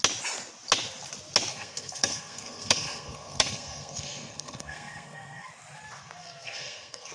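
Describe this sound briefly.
A blade chopping by hand into a live tree trunk.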